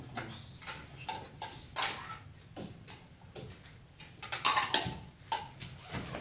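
Irregular light clinks and taps of plates and spoons being handled and set down on a floor cloth as food is served, busiest about four to five seconds in.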